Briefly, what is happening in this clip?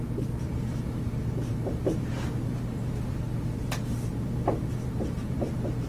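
Dry-erase marker writing on a whiteboard: short, scattered scratchy strokes and light taps as symbols are written, over a steady low hum.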